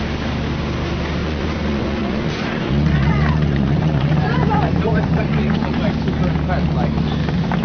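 Steady drone of a docked ferry's engine idling at the pier, which gets louder about three seconds in. Scattered voices of people around can be heard over it.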